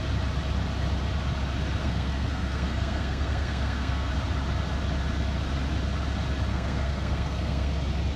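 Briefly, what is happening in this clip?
Steady drone of an aircraft's engine heard from inside the cabin: a strong low hum with a few thin, steady whining tones above it, unbroken throughout.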